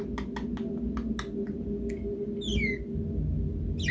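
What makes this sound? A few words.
budgie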